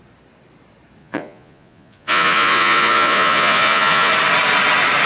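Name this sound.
gas torch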